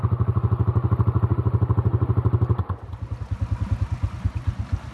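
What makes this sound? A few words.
motorcycle engine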